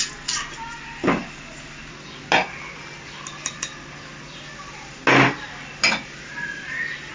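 A few separate knocks and clinks of a drinking glass against a ceramic bowl and table as starch is tipped from the glass into the bowl; the loudest knock comes a little past halfway, followed by a softer one.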